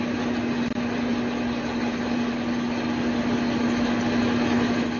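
Small Enco metal lathe running at steady speed with a steady hum, while a countersink bit in the tailstock chuck bores a pilot hole into the end of a 3/8 bolt.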